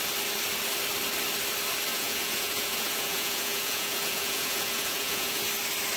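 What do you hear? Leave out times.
Motor-driven crankshaft polisher running an abrasive belt on the journals of a camshaft turning in a lathe. It spins up at once and runs with a steady hum and an even hiss.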